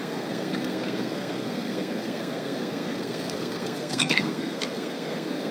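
Steady outdoor background rumble at a bald eagle nest. A short, high bird chirp comes about four seconds in, with fainter chirps around it.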